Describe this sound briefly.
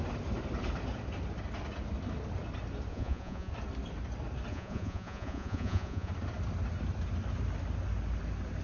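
Steady low rumble of escalator machinery in a large indoor hall, with a few light clicks.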